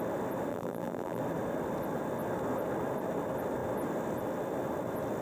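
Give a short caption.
Steady road and tyre noise inside a car's cabin while it cruises along a highway.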